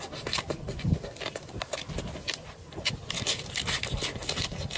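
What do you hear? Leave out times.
Close-up eating sounds: crisp lettuce leaves and fried pork belly being bitten and chewed, with crunching, crackling and the rustle and tearing of leaves.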